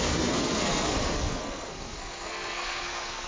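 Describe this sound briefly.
Sea surf breaking and washing up over stone slipway steps and a pebble beach.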